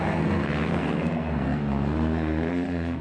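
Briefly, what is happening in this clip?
Several dirt bike engines racing around a dirt track, revving up and falling off again and again as the bikes pass close by and pull away.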